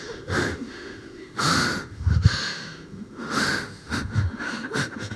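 A person breathing close to a microphone: several short, audible breaths a second or two apart, with faint clicks near the end.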